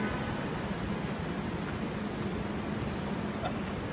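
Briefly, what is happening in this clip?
Steady street traffic noise with a low, even engine hum.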